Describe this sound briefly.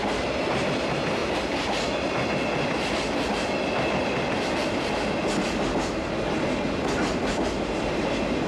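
A short horn blast from a JR DD51 diesel-hydraulic locomotive.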